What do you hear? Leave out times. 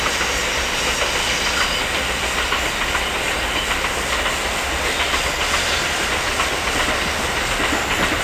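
Kintetsu electric train running on a concrete viaduct, wheels clacking over the rail joints under a steady rumble.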